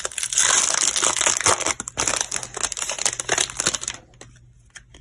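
Foil wrapper of a baseball card pack being torn open and crinkled by hand, a dense crackling rustle that stops about four seconds in.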